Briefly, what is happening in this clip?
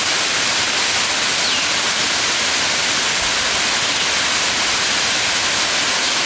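Salto Santa Clara waterfall's two streams plunging into their plunge pool: a steady, hissing rush of falling water.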